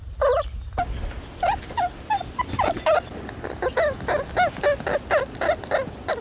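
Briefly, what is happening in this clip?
Red squirrel chattering.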